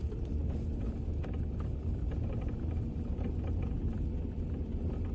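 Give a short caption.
Car engine and tyre rumble heard from inside the cabin while driving on a bumpy, partly frozen road, steady and low, with scattered light knocks and rattles from the rough surface.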